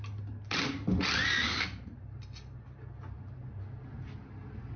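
Craftsman cordless driver backing out an exhaust bolt on a Honda EU2000i engine: a short burst about a second in, then a longer run lasting under a second with a rising motor whine. A few faint clicks follow.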